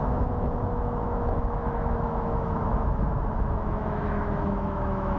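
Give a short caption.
BMW M5 E61's V10, breathing through its standard rear silencers, on the move.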